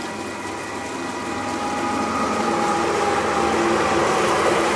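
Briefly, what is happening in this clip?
Freight train passing.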